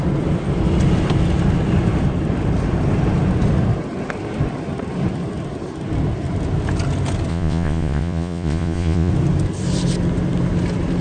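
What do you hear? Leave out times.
Vehicle engine and road noise heard from inside the cabin while driving, a steady low hum.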